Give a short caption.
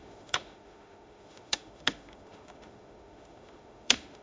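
Small dead twigs and branches being snapped for firewood.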